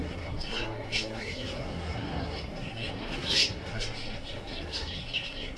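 Baby budgerigar chick giving short squawking begging calls in repeated bursts as it is fed from a syringe, louder ones about midway and near the end, over a low steady hum.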